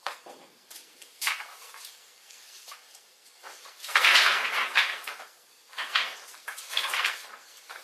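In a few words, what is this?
scraping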